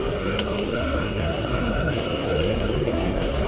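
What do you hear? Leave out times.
E-Z-GO RXV golf cart driving along a paved path, heard from a camera mounted low on its body beside the wheel: a steady rumble of tyres and wind, with a faint whine that rises and falls in pitch in places as the speed changes.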